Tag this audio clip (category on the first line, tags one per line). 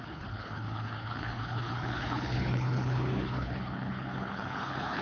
Soundscapes > Urban
car
engine
vehicle